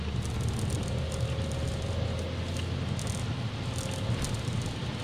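Steady engine and road drone heard from inside a car's cabin driving on a wet track, with short scattered crackles of water and rain.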